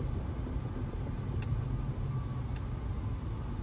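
A car driving, heard from inside the cabin: a steady low rumble of road and engine noise, with two faint ticks about a second apart.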